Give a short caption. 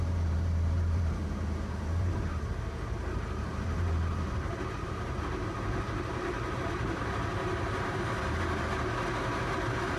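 Helicopter engine starting and running up: it comes in suddenly with a few clicks, settles into a steady low drone.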